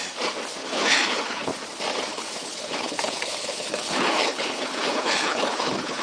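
Snowboard sliding and scraping over packed snow during a run, a continuous rough hiss that swells several times as the board's edge bites on the turns.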